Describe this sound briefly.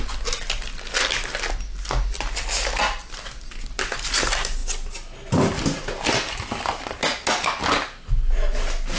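Trading-card pack wrappers being torn open and crinkled, with cards handled and slid against each other: a string of short, uneven rips and rustles.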